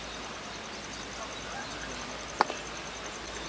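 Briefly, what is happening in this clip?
Steady hiss of running water at a dam, with scattered short sharp clicks and taps.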